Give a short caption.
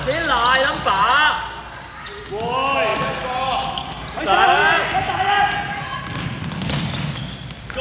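Indistinct voices calling and shouting in an echoing gymnasium, with a basketball bouncing on the court.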